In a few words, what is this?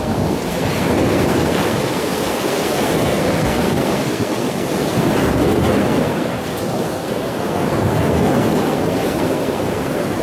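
ocean waves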